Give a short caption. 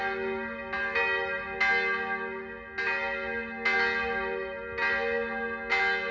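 Church bells in an open belfry ringing for a service.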